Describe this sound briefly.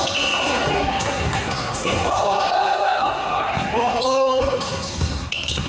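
Basketball game in progress: the ball bouncing on a wooden court floor among players' footsteps, with players calling out to one another, all echoing in a large sports hall.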